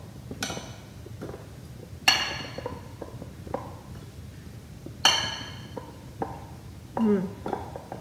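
A metal spoon stirring oiled small potatoes in a glass mixing bowl: soft knocks of potatoes and spoon throughout, with about five sharp, ringing clinks of metal on glass, two of them close together near the end. It is noisy.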